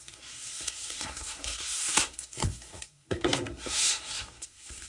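Paper booklets and printed card inserts being shuffled and slid back into a large cardboard vinyl box set: paper rustling and rubbing, with a few sharp knocks of card against the box about two to three and a half seconds in.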